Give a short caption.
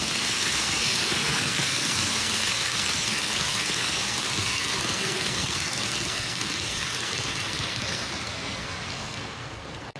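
N-gauge model Shinkansen (TOMIX 700 series) running on the track: a steady rushing hiss of wheels and motor.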